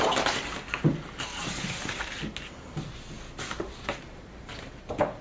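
Card-stock craft pieces being handled and moved on a tabletop: rustling and sliding of card, with a few short light taps as pieces are set down.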